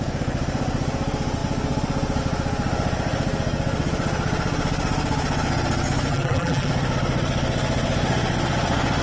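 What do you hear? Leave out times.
John Deere EZtrak zero-turn riding mower's engine running steadily under way, with a fast even pulse.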